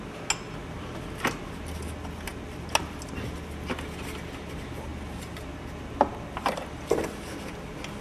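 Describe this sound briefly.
Scattered clicks and knocks of a ratchet wrench and metal engine parts as the exhaust-cam VVT solenoid is unbolted and worked loose on a Chevy 4.2-litre straight-six.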